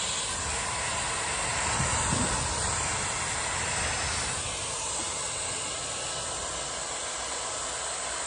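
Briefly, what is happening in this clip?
Dyson Airwrap hair styler with the curling barrel blowing air on a lower airflow setting, a steady rushing hiss with a faint steady whine.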